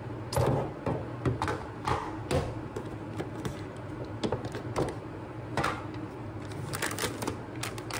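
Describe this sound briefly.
Irregular clicks and knocks of hard plastic wet-wipe dispenser cases being handled, their lids opened and fitted and the cases set down on the table.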